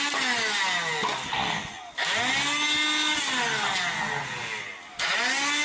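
Handheld vacuum cleaner run in three short bursts, its motor whining up in pitch and then winding down each time.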